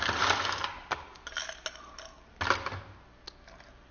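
Ice cubes scooped with a metal spoon from an ice bucket and clinking into a glass: a rattling scoop at first, then scattered clinks, with a stronger one past the middle.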